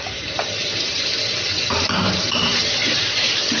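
Minced garlic sizzling in hot oil in a frying pan while a spatula scrapes a paste out of a small ceramic bowl, with light clicks and then a few louder clinks of spatula against bowl and pan about two seconds in.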